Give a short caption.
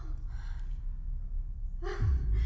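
A woman gasping in several short, breathy gasps, about four in all.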